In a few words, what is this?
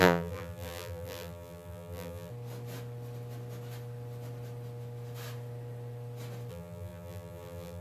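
room hum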